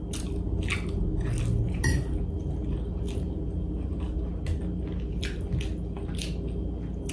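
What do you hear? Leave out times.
A person eating close to the microphone, chewing mouthfuls of Hamburger Helper pasta, with scattered wet mouth clicks and a few short clinks of a metal fork against the plate.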